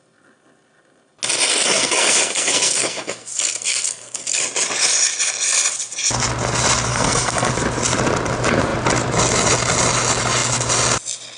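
A 2,000-watt laser burning into an iMac's circuit boards and metal: a sudden loud, dense crackling and popping that starts about a second in. A steady low hum joins it about five and a half seconds in, and both cut off abruptly near the end.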